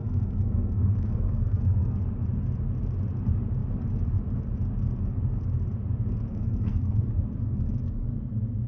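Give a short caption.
Car driving: steady low rumble of road and engine.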